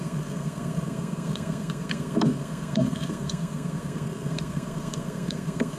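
Plastic Lego bricks clicking and snapping as they are worked apart and handled, a scatter of light clicks with two louder snaps around the middle.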